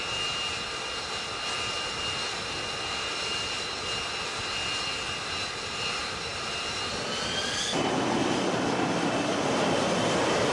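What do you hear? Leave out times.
F-35B jet engine with a steady high turbine whine, its pitch shifting a couple of times.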